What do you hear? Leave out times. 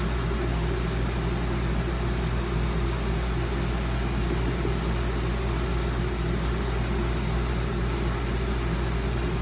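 Steady low mechanical hum, even throughout, with no distinct knocks or other events standing out.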